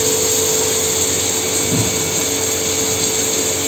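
A steady machine hum with one held tone over a faint even hiss, and a soft bump about two seconds in.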